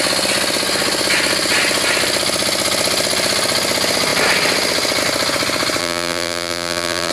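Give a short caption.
Hand tractor engine running with a rapid, steady knocking beat as it drags its cage wheels and harrow through a flooded rice paddy, puddling the mud to ready it for planting.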